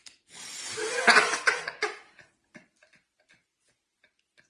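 A person blowing hard at a straw in the neck of a glass soda bottle: a forceful breathy rush of air lasting over a second, with a few small clicks and ticks around it.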